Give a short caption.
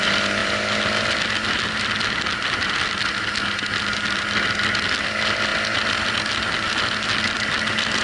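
Motorcycle engine running under way, with steady wind and road noise on the bike-mounted microphone. The engine's pitch rises gently several times as the bike accelerates.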